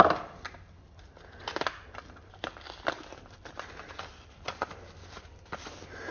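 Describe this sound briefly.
Thin plastic bag crinkling and rustling in scattered, irregular crackles as it is pulled off a boxed case by hand.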